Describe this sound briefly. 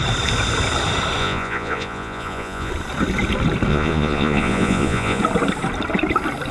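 Scuba diver breathing through a regulator underwater.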